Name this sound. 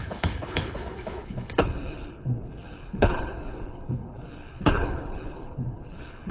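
power hammer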